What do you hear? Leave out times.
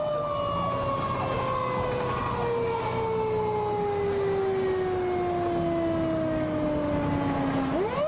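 Federal Signal mechanical rotary siren on a fire engine, heard from inside the cab. It is held wound up at a high steady wail with a brief dip.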